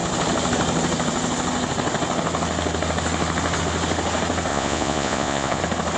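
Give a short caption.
Bell 206-series turbine helicopter with a two-bladed main rotor, running steadily as it hovers in and sets down on the helipad.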